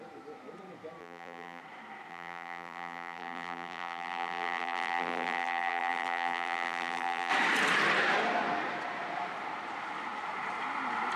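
Motor vehicle traffic on the race road, with engine and road noise building steadily. One vehicle passes close about seven and a half seconds in, and the noise rises again near the end.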